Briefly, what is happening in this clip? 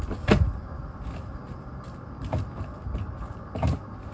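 Gloved hands packing and patting snow around and onto a small plastic drawer unit: irregular crunches and knocks, some of them against the plastic, over a faint steady hum.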